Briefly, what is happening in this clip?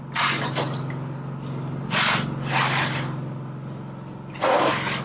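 Aluminum trim metal being handled and worked: about six short scraping, swishing noises.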